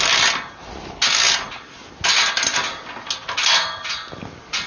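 Ratchet wrench tightening a gate hinge nut: three short strokes of rapid ratchet clicking about a second apart, then a few metallic clicks with one sharp, loud clink just past halfway.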